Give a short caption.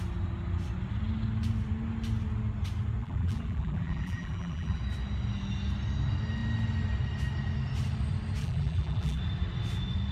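A steady low mechanical rumble from a running machine, with a hum that wavers slightly in pitch.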